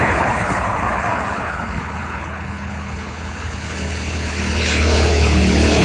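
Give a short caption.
A car running.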